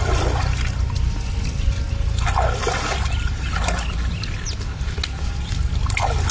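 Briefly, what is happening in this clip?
Shallow river water sloshing and splashing in irregular bursts as a cast net is drawn in by hand through the water by a wading fisherman, over a steady low rumble.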